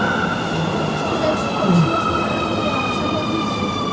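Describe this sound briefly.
Underground metro station ambience with a train's electric whine slowly falling in pitch, over a steady hum and faint passenger voices.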